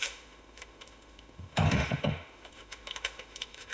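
Foil Pokémon booster-pack wrapper being handled and opened: a run of small crackles and clicks, with one louder crinkling bump about two seconds in.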